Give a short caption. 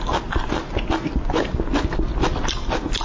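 Close-miked chewing and biting of a mouthful of enoki mushrooms in chili sauce: a quick, irregular run of wet crunches.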